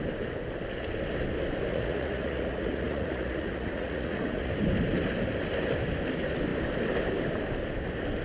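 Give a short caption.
Wind buffeting the microphone with sea surf washing over shore rocks.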